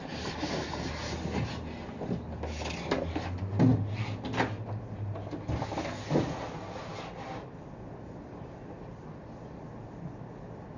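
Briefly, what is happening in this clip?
Polystyrene foam packing being pulled and scraped out of a cardboard box: rubbing and scraping with a few sharp knocks.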